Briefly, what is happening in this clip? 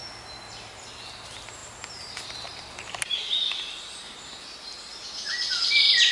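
A dog wading and drinking in a muddy puddle.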